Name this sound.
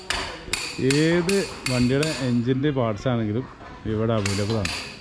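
hammer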